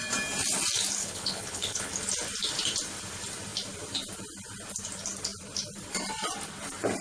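Wheat-flour puri deep-frying in hot oil in a steel kadhai: a steady sizzle full of small crackles and pops as the puri puffs up, loudest about half a second in.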